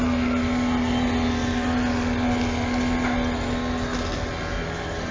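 An engine runs steadily at one even pitch, with a second, lower tone joining near the end.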